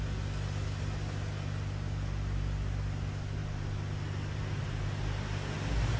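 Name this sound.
hum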